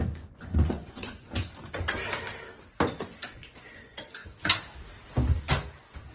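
Irregular knocks, scrapes and clatter of loose rubble and hand-held tools being handled at a broken-open stone wall, with a few heavier thumps, the first about a second in and another near the end.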